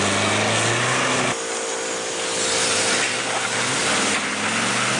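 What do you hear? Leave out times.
Suzuki SJ off-roader's engine running steadily.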